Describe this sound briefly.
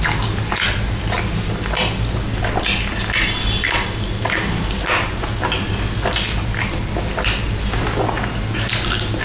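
Close-miked chewing and biting of a mouthful of bhatura (fried bread) with chole (chickpea curry). Many short mouth clicks come at an uneven pace.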